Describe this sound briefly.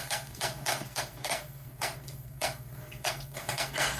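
A sealed bag of chips crackling and crunching under a person's weight as he sits on it.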